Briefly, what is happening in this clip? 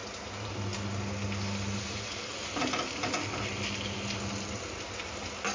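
Onion and gram-flour fritters shallow-frying in a little oil in a kadhai: a steady sizzle with scattered crackling pops.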